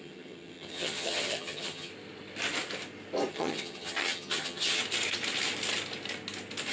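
Plastic packaging crinkling and rustling as it is handled and opened, in short irregular bursts that start about half a second in.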